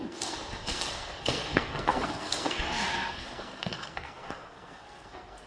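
Irregular knocks, taps and clatter from an airsoft game in a concrete hall, busiest over the first four seconds and then quieter.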